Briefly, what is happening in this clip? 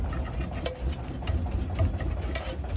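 Perforated metal masher pounding and scraping pav bhaji on a large flat iron tawa.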